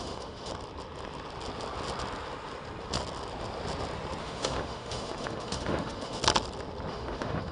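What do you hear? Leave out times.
Wind and road noise of a moving bicycle, recorded from a camera riding on it, with a few sharp clicks and rattles.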